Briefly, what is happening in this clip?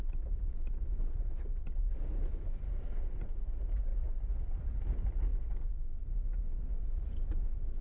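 Jeep driving along a dirt trail, a steady low rumble of engine and tyres.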